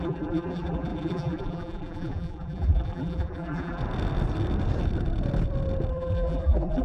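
A car driving, heard from inside the cabin through a dashcam microphone: a steady rumble of engine and tyres on the road. A faint held tone sounds about five seconds in for a second or so.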